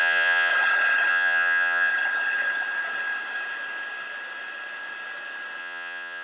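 Electric heat gun running, blowing hot air onto a shrink-plastic piece to shrink it: a steady rush of fan noise with a thin high whine. It gets quieter about two and a half seconds in and stays steady after that.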